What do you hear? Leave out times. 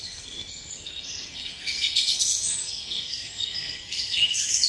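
Several birds singing and chirping together in a dense chorus of short, overlapping high calls and trills that swell and fade in waves.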